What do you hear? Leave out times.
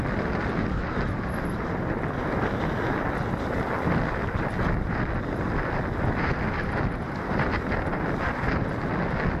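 Wind buffeting the microphone of a Mobius action camera on a Cannondale full-suspension mountain bike rolling down a dirt trail: a steady, loud rushing noise with faint knocks from bumps in the trail.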